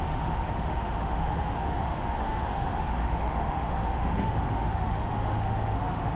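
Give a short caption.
Kawasaki C151 metro train running through a tunnel, heard inside the car: a steady low rumble of wheels on rail under a whine from the GTO chopper traction equipment.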